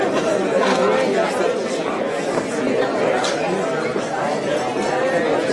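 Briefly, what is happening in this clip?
Audience chatter in a large hall: many people talking at once, with no single voice standing out.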